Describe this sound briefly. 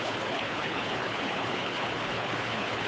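Steady rush of a rocky mountain river running over rapids.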